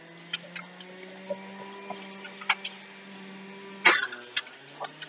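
Light clicks and knocks of kitchen containers and utensils being handled over a faint steady hum, with one sharp knock about four seconds in.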